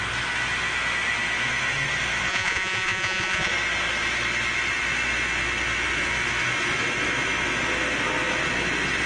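Nine-motor straight-line glass edging machine running, its grinding and polishing spindle motors giving a steady mechanical whir with a constant high whine over a low hum.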